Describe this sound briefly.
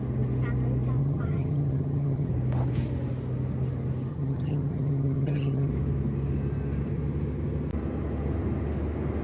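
Engine and tyre drone heard from inside the cabin of a moving car.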